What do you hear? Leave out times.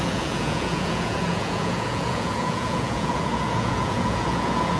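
Taiwan Railways EMU500 electric multiple unit pulling out along the platform, its cars rolling past with a steady rumble of wheels on rail.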